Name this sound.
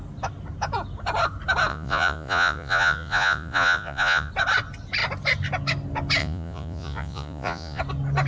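partridge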